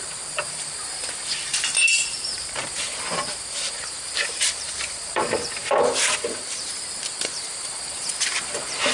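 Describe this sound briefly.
Insects chirring steadily at a high pitch, with scattered sharp knocks and clatters of wooden boards being handled and set down on a wooden bed frame; the knocks are the loudest sounds.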